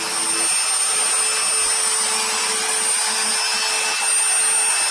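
Router spindle on a Mostly Printed CNC running steadily with a surfacing bit, skimming the wooden wasteboard flat. A steady motor whine with a hiss over it.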